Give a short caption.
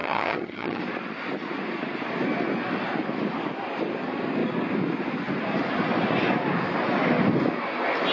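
Seaside outdoor ambience: a steady rush of wind on the microphone mixed with the drone of distant boat engines. It begins abruptly a moment in, after a brief silence.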